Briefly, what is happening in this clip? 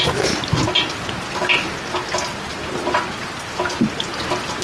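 Wooden spatula scraping and knocking against a metal cooking pot and plates as cooked food is scooped out and served: a string of irregular soft taps, scrapes and plops.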